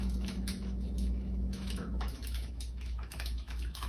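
Plastic sweet wrappers crinkling as they are handled and opened, in irregular small crackles.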